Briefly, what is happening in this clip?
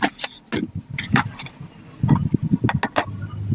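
Mini rotary grinder with a small cutting disc cutting into PVC pipe, a high whine rising and falling in pitch.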